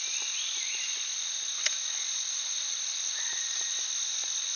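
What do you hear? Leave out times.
Steady high-pitched chorus of insects, continuous and unchanging.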